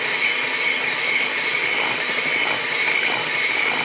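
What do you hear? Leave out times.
Electric hand mixer running at a steady speed, its wire beaters whisking a runny egg mixture in a stainless steel bowl.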